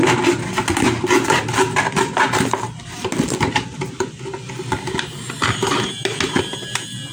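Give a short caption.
Thin plastic soft-drink bottle crackling and clicking as it is handled and pressed.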